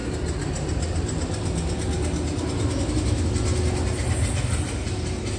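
Steady low engine-like rumble coming from overhead, with a faint fast rattle above it.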